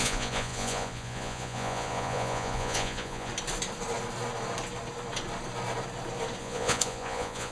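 Electric garage door opener running as it raises a sectional garage door: a steady motor hum with a few sharp clicks as the door rolls up its track.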